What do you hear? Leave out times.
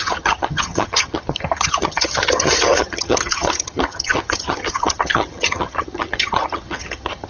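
Close-miked crunching and chewing of a crumb-coated fried chicken cutlet.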